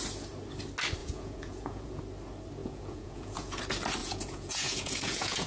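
Paper booklet being handled and flipped open: a single crisp rustle about a second in, then a cluster of quick paper flicks and rustles from about three and a half seconds in.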